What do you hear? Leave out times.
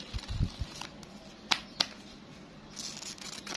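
A bundle of crisp new paper banknotes being riffled and bent by hand.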